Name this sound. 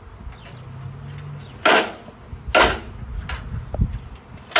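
stepladder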